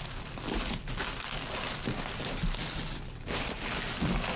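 Bubble wrap and packing material rustling and crinkling as it is handled and pulled out of a cardboard box, in scattered irregular crackles.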